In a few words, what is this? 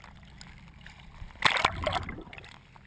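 water splash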